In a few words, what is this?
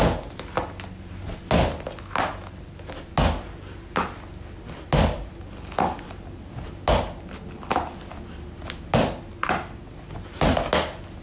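squishy toy ball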